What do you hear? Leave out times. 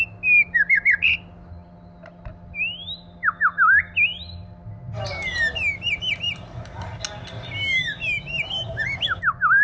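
White-rumped shama singing.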